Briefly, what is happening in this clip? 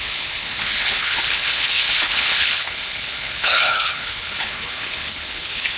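Chopped white onion sizzling in hot olive oil in a stainless steel frying pan.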